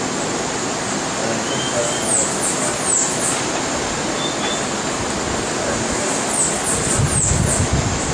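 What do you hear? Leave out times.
Tropical forest ambience: a steady, very high insect-like drone.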